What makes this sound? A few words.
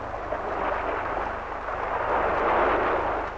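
ocean waves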